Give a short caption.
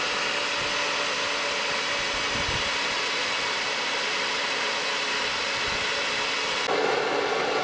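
DeWalt DW735 thickness planer, fitted with a Byrd Shelix helical cutterhead, running and planing boards: a loud, steady rushing machine noise.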